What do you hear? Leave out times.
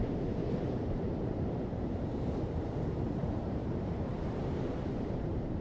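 Ocean surf breaking and washing up over sand and around rocks.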